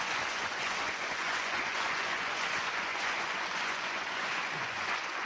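Studio audience applauding steadily after an introduction, heard on an old radio broadcast recording.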